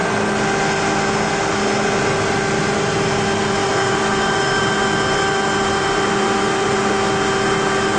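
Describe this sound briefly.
A helicopter's engine and rotors running steadily, heard from inside the cabin: a constant mechanical whine with several held tones over a low, evenly pulsing hum.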